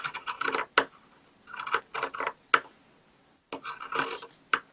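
Scissors cutting through a washcloth in three short runs of snips and rasps, each about a second long, with short pauses between.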